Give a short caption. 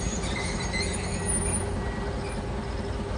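Komatsu excavator's diesel engine running steadily while its steel tracks squeal high and clank as it moves and works the stranded truck.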